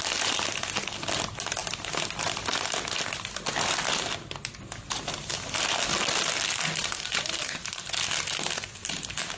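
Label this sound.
plastic bag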